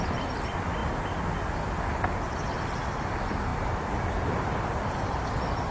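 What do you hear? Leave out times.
Steady outdoor background rumble, mostly low-pitched.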